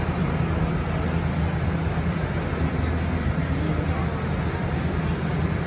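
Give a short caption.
Steady running noise of a moving Seattle light rail car heard from inside the cabin: an even low rumble of wheels on rails and running gear.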